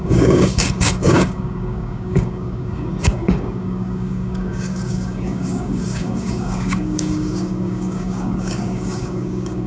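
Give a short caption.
Hands handling a plush toy cat.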